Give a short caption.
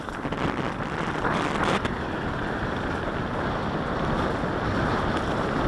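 Wind buffeting the microphone of a camera moving fast down a dirt forest trail, mixed with the rumble of riding over rough ground.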